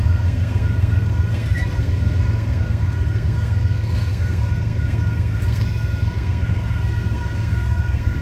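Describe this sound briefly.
Freight train of tank cars rolling past: a steady heavy low rumble of wheels on rail.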